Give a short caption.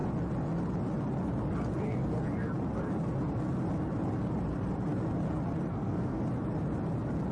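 Loud, steady road and wind noise from inside a police cruiser driving at high speed on the highway during a pursuit.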